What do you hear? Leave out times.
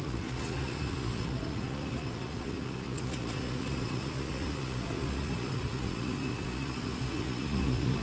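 Steady low mechanical drone with a pitched hum, swelling slightly a few times.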